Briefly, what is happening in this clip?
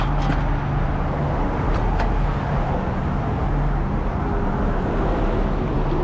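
Steady freeway traffic noise, vehicles rushing past close by, with heavy truck engines running and a few light clicks.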